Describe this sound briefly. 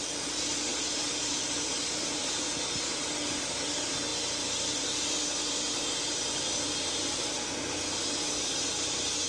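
Steady machine hum with a continuous hiss.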